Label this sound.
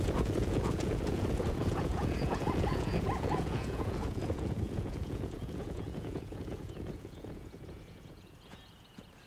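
hoofbeats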